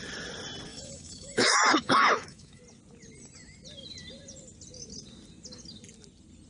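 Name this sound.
cough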